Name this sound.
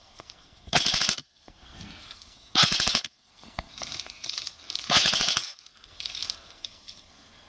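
airsoft gun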